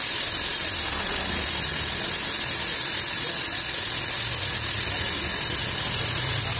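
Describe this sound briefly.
Gas flame-cutting torch hissing steadily as it cuts the edge of a steel auger flight turning on a lathe, with a low machine hum underneath.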